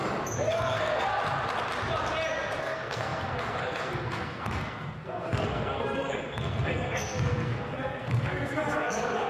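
A basketball game in a gym with an echoing hall: a basketball bouncing on the hardwood floor, shoes squeaking, and players' voices calling out.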